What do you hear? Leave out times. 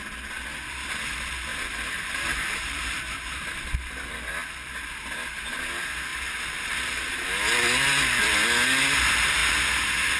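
2005 Honda CR250R two-stroke single-cylinder engine running under the rider while the bike is ridden over dirt, with steady wind rush across the camera microphone.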